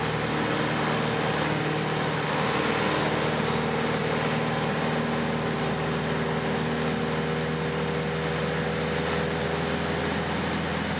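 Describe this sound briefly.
Four-cylinder Lycoming engine of a CAP 10 aerobatic plane running in flight.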